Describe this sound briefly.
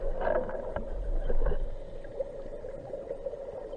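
Muffled underwater noise picked up by a camera in a waterproof housing as a diver swims: a steady hollow drone with irregular bumps and swishes from the diver's movement.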